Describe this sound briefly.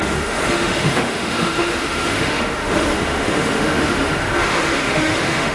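Hardinge Bridgeport VMC 760 XP3 vertical machining centre running under power with its table traversing: a steady mechanical whine holding a couple of even tones.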